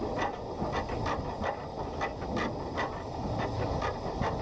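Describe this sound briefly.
SECR H class steam locomotive No. 263 running.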